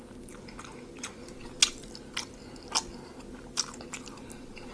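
Close-miked chewing and biting: irregular wet clicks and smacks of a mouth working on food, a few a second.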